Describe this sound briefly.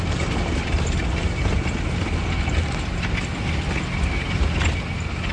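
Bus engine running steadily, a deep rumble heard from inside the cabin, with scattered knocks and rattles as it drives over a rough unpaved mountain road.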